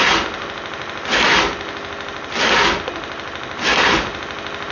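Hand-lever tobacco cutter slicing through dried tobacco leaves: four evenly spaced cutting strokes, about one every second and a quarter.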